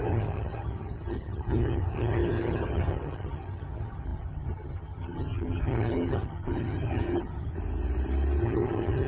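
Tractor diesel engine revving hard under heavy load in repeated rising surges, with the last rev held high near the end. It is straining to drag a trailer heavily loaded with hay bales through soft ground.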